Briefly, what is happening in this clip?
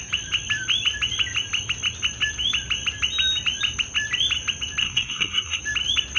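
Night chorus of coqui frogs, many calling their two-note "co-qui" over one another in a dense, unbroken pulsing, with a steady high-pitched insect drone behind.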